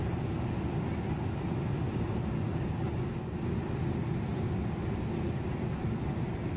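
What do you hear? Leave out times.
Steady low rumble of a Boeing 787-8 cabin in flight: the constant engine and airflow noise of an airliner at cruise.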